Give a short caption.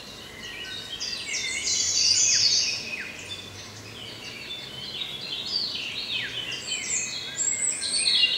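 Several songbirds singing at once in woodland, a dense chorus of overlapping high-pitched songs and calls that carries on throughout.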